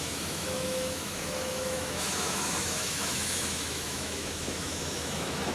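Steam locomotive and train with a steady hiss of steam. The hiss grows stronger for a few seconds from about two seconds in, then eases.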